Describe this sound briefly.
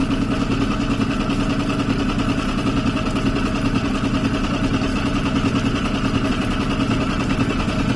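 A small boat engine idling steadily at one unchanging speed.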